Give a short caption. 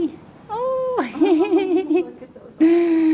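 Giant panda bleating: a short call.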